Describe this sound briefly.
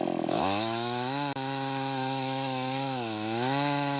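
Tuned-up New West 588 two-stroke chainsaw cutting into a hard, heavy tree trunk at high revs, its pitch wavering under load.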